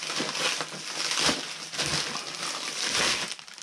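Plastic packaging crinkling and rustling as a boxed kit is pulled out of a plastic mailing bag by hand, in irregular crackles that are loudest about one and a half seconds in.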